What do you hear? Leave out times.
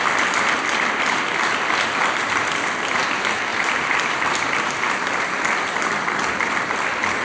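Audience applauding.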